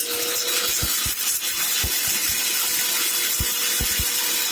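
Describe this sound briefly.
Electric mixer grinder with a steel jar, grinding dry-roasted pepper, cumin, toor dal and fenugreek into powder. A few knocks as the jar and lid are handled.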